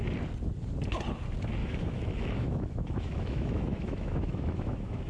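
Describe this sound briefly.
Wind rushing over a handlebar-mounted action-camera microphone as a mountain bike rides a dirt trail, with the rumble of the tyres over the dirt.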